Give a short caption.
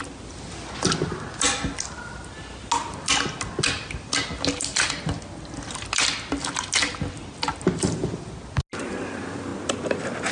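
Slime handled close to the microphone.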